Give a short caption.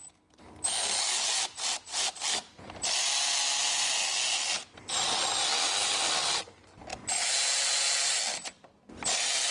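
Power tool running bolts in on an engine.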